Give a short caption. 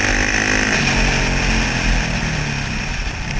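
2003 Honda CRF450R's single-cylinder four-stroke engine pulling along a dirt trail, its pitch rising and falling with the throttle.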